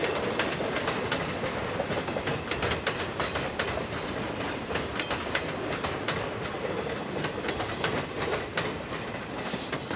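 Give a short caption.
Freight train cars rolling past, their wheels clicking over the track above a steady rumble.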